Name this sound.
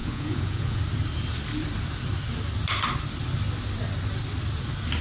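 deep frying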